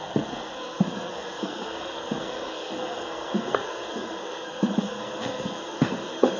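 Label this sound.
footsteps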